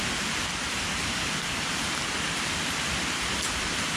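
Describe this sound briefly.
Steady rushing wind through winter woodland, buffeting low on the microphone, with a faint tick or two.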